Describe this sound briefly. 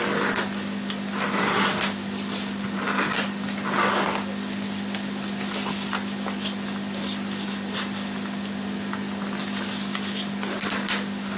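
Square sheet of origami paper being folded and creased by hand: scattered soft crackles and rubs of paper, over a faint steady low hum.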